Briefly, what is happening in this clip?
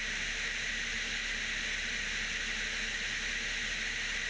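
Pipistrel Alpha Trainer light aircraft in cruise: the Rotax 912 flat-four engine and propeller run at a constant steady drone under a loud rush of airflow over the wing-mounted microphone.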